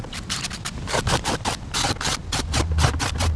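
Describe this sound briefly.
Cordless drill boring a quick succession of holes through the wall of a plastic bucket: a rapid, irregular run of sharp crackling and scratching as the bit cuts and breaks through the plastic.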